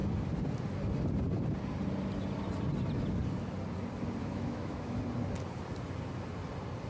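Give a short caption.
A motor vehicle's engine running close by.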